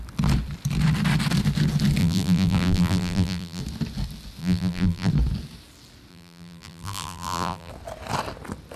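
Knife and fork cutting through the crust of fried chicken: a dense run of crisp crunches and crackles that eases off about six seconds in, then a few more crunches near the end.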